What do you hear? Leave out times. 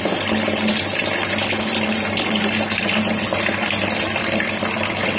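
Water running and splashing steadily in an aquarium setup, with no breaks.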